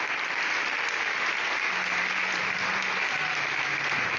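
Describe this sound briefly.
Audience applauding steadily: a dense, even clapping from a large crowd.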